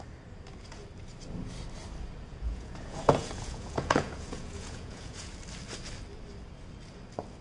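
Hands handling packaging: soft rustling of tissue paper and bubble wrap, with a few sharp clicks as the tablet is set into its cardboard box. The loudest clicks come as a pair about halfway through.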